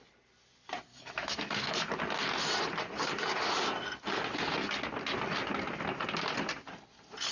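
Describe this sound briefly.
Irregular rustling and clicking close to the microphone, in short bursts.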